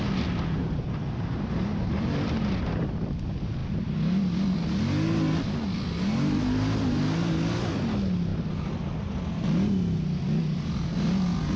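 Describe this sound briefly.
Polaris ATV engine under way, its pitch rising and falling over and over as the throttle is opened and eased, with wind rushing over the helmet-mounted microphone.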